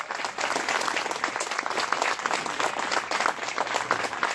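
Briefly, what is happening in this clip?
A small crowd applauding, many hands clapping together.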